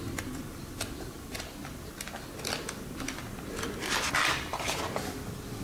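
Pages of a thick book being leafed through by hand: faint paper flicks and rustles, the loudest a little after four seconds in.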